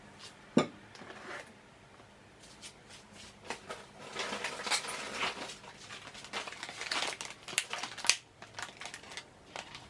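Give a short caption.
Plastic food packaging crinkling and rustling as groceries are handled and set down on a counter, with sharp clicks and knocks of plastic trays.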